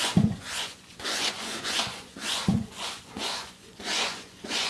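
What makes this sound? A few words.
sponge on wood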